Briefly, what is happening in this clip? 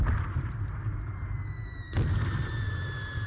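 Battle-scene explosions.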